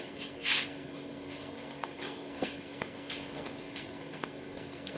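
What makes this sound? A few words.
knocks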